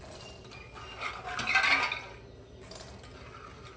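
Soaked raw chickpeas poured from a steel bowl into a thick-bottomed metal kadai, rattling and clattering against the pan in one burst of about a second, starting a little after a second in.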